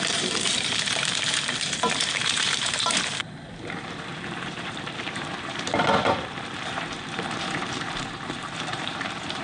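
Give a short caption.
A wooden spoon stirs a bubbling pork-and-kimchi stew in a metal pan, knocking and scraping against it several times.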